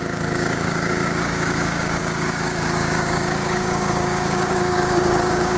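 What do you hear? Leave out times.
The Clinton engine of a 1952 AirCaps Sit'n Cut riding mower running steadily while mowing.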